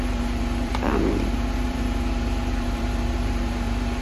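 A steady mechanical hum with a fast, even low pulse, and a short breath about half a second in.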